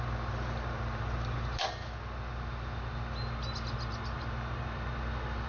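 A single sharp snap from a STIHL AutoCut 25 mowing head about one and a half seconds in: the mowing line is pulled hard and the spool jumps up into place. It sounds over a steady low hum.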